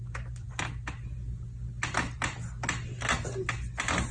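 Light plastic clicks and taps of small fidget toys being handled and set down on a pile, coming quicker and a little louder in the last couple of seconds.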